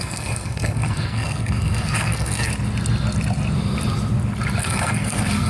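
Water sloshing and lapping in a shallow plastic kiddie pool as a dog wades about in it, with a few short sharper splashes, over a low steady rumble.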